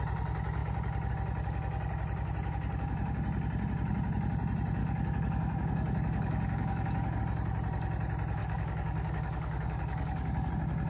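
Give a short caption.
A vehicle engine running steadily, a low, even drone with a faint steady whine above it.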